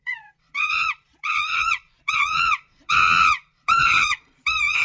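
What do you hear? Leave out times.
Monkey calling.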